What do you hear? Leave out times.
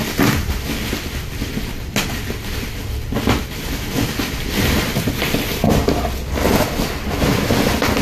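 Plastic bubble wrap rustling and crinkling as hands handle it and pull it off a cardboard box. The crackles are irregular, with a few sharper, louder rustles scattered through.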